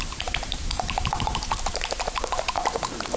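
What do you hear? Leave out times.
Close-up wet mouth clicks and smacks in a fast, uneven run.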